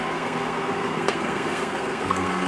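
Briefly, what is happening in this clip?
Fried tilapia pieces with ginger sizzling and bubbling in a bean-paste sauce in a stainless steel frying pan, over a steady hum.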